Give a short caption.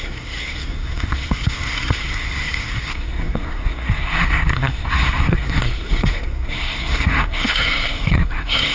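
Scale RC rock-crawler trucks driving through a shallow creek and over dry leaves.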